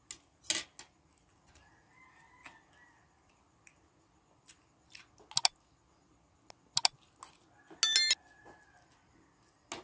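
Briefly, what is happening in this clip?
Metal spoon and fork clinking and scraping against a plate while eating: a handful of separate sharp clinks.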